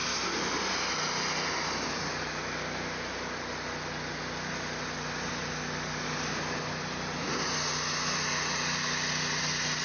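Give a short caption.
Engine-driven pressure washer running steadily under the hiss of its high-pressure water jet blasting a concrete wall cap.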